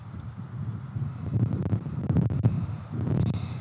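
Wind buffeting the microphone: a low, gusting rumble that swells and fades, with a few faint clicks.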